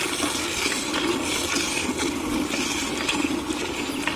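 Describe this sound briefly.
Milk squirting from a cow's teats into a steel pail during hand milking: a steady run of quick splashing squirts into milk already in the pail.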